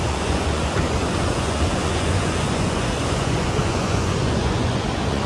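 Steady rush of flowing water, such as a creek or waterfall.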